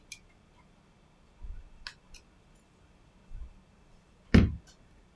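Small clicks and taps of a Redmi Note 9 Pro's plastic frame and replacement screen assembly being handled, with one louder knock about four and a half seconds in.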